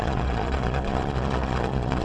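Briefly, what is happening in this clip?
Four-man bobsled running down an ice track at speed: its steel runners on the ice make a loud, steady rumble with many small knocks and rattles through it.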